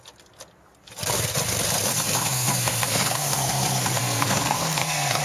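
Motorcycle engine starting. A few faint clicks come first, then about a second in the engine comes in suddenly and runs loudly and steadily with an uneven, slightly wavering note.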